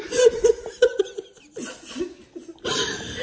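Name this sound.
laughter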